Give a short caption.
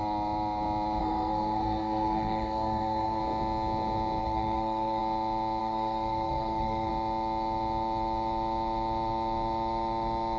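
Two-stroke 80cc-class motorized-bicycle kit engine (AF80 crank, 49 mm cylinder) running under way at high revs.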